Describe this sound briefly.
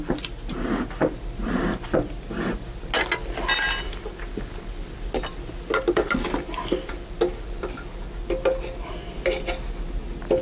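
Crumpled paper rustling as it is pushed into the bell of a stainless steel bee smoker, mixed with light metal clinks and rattles of the smoker's hinged lid being worked shut; an irregular run of small crinkles and taps.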